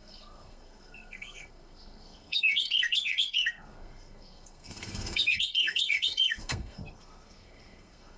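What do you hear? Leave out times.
Caged bulbul singing two short bursts of fast chirping phrases.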